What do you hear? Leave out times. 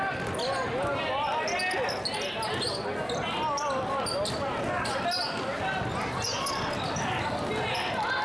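A basketball being dribbled and bounced on a plastic tile court during a game, under continuous shouting and chatter from players and spectators in a large hall.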